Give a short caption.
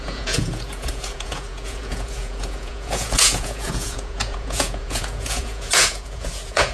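Hands handling a plastic laptop on a wooden table, turning it over and opening it. Scattered clicks and knocks.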